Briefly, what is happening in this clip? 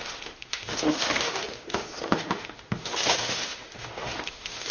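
Plastic shrink-wrap crinkling and rustling as it is torn and pulled off a long cardboard box by hand, in several louder surges.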